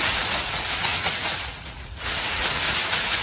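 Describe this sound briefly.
Clear plastic wrapping crinkling and rustling on and off as it is handled and pulled off a rubber chicken-head mask.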